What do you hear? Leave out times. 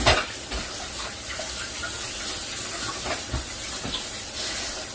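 Kitchen faucet running in a steady hiss.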